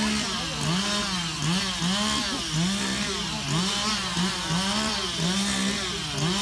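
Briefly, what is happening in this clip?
Several chainsaws running at once, cutting logs.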